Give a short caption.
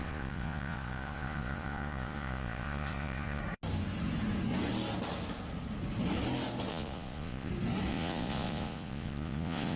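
Mercedes-AMG GT S twin-turbo V8, fitted with shielded downpipes and a fine tune, being revved repeatedly while stationary.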